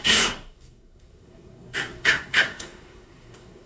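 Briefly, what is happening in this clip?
Hand strokes rasping back and forth on wood.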